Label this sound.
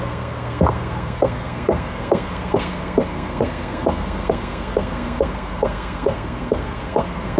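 knocking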